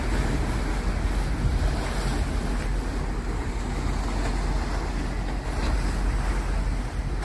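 Steady wind on the microphone over the wash of the open sea: an even rushing hiss with a low rumble underneath, no distinct engine note.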